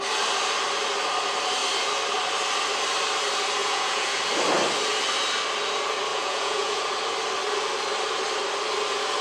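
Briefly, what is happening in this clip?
Storm-force cyclone wind on a phone video's soundtrack, played through the room's loudspeakers.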